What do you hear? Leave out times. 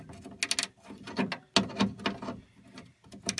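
Hand ratchet and socket clicking in runs of back-and-forth strokes, with short pauses between, as bolts inside a car door shell are undone.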